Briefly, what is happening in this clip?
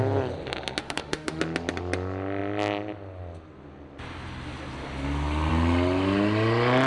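Tuned Audi/Volkswagen car engines accelerating hard, their pitch climbing and falling back at each upshift, over and over.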